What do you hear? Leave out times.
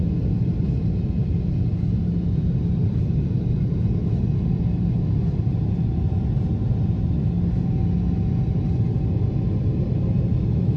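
Jet airliner engine and airflow heard inside the cabin from a window seat beside the engine during the climb after takeoff: a steady, loud rumble with a low hum and faint steady higher tones.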